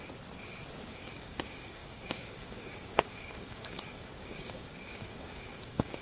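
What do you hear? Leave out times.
Wood campfire crackling, with a few sharp pops, over a steady high insect drone and a cricket chirping at an even pace.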